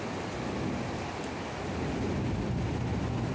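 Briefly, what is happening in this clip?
Heavy monsoon rain pouring onto a street and puddles, a steady hiss.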